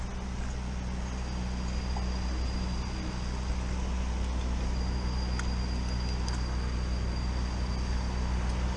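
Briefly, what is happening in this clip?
Road traffic at a junction: a steady low engine hum.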